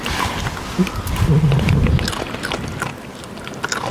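Cats chewing and crunching food picked up off concrete, close to the microphone: an irregular string of small crunches and clicks.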